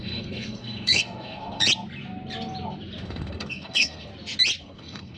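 A flock of lovebirds chattering, with about five sharp, shrill calls standing out over a steady background of chirping.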